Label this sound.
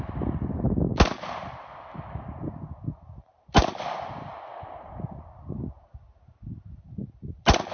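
pistol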